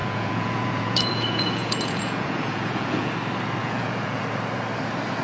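A vehicle engine runs steadily as a low hum under a constant din. About a second in comes a short, high metallic ring, like metal struck or clinking.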